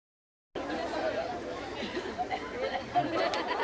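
Several people chattering and talking at once, starting abruptly under a second in after dead silence, with a few sharp clicks near the end.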